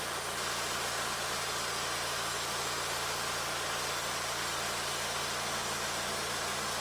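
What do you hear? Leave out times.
Timber King 1620 portable bandsaw mill cutting through a log: its engine runs steadily under load as the band blade saws along the length of the log.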